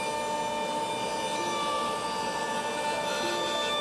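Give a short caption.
Router table running with a steady high whine while a walnut board is fed against the cutter, its edge trimmed to a curved template.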